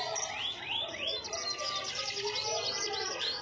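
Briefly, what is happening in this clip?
Domestic canary singing.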